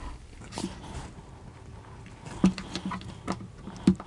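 Hands handling a binder-clipped paper booklet during staple binding: soft paper rustling and a few light clicks and taps.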